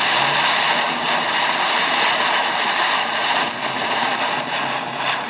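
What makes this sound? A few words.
firecracker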